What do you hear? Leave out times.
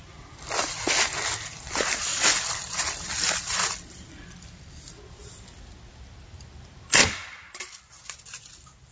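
Umarex Air Javelin arrow gun on a 4500 psi carbon-fibre air bottle regulated to about 1050 psi, fired a few times: sharp air-gun pops.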